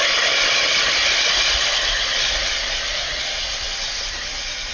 Soundscapes > Urban
Small, cheap, manual rotary mower making several passes on a small lawn. You hear the stereo sound of the mower going by several times. You can hear a bird chirping at the beginning, a car passing by at one point, then a neighbor's air conditioner starting up near the end. There's a bit of wind noise in the quieter sections. No EQ, Compression, or other processing was used. Please consider commenting and letting me know if you use this in a published work. I would like to hear it.